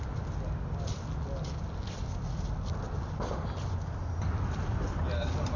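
Outdoor ambience with a steady low rumble, faint talk from people nearby and scattered clicks and knocks. A sharp knock comes about three seconds in.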